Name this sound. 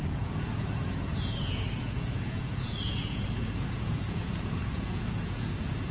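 traffic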